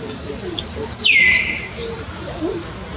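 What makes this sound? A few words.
animal call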